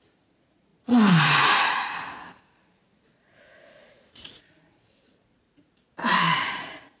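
A woman's yawn ending in a long breathy sigh, her voice falling in pitch as she breathes out. About four seconds in there is a short click, then a second, shorter sighing yawn near the end.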